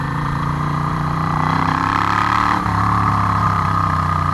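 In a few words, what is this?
motorcycle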